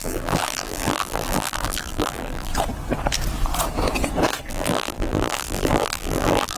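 Passion fruit seeds being bitten and chewed, close to a clip-on microphone: many irregular, crisp crunches and crackles, several a second.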